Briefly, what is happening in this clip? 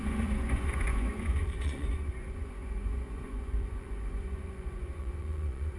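Four-wheel-drive vehicle driving over soft sand dunes, its engine running under load with a strong low rumble.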